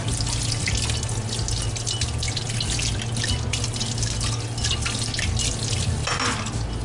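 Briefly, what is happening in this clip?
Potato fries frying in hot oil in a pan.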